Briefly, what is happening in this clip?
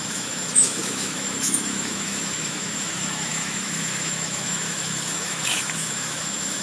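Steady outdoor background: a constant thin high whine over a low hum.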